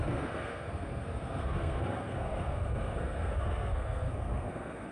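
Jet airliner engines rumbling loudly as the aircraft passes, the deep rumble dropping away about four seconds in as it moves off.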